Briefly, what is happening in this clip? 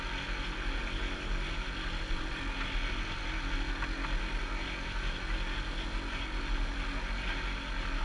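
Wind buffeting the microphone and water rushing along the hull of a small sailboat under sail in choppy water.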